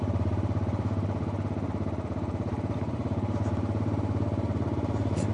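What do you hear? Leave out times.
Motorcycle engine running steadily with an even, fast pulsing as the bike is ridden along at a gentle pace.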